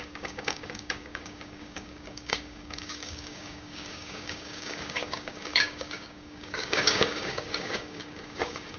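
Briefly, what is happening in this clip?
Fingers rustling, scratching and crinkling artificial flowers' fabric petals and stiff plastic grass stems close to the microphone, with many sharp little clicks.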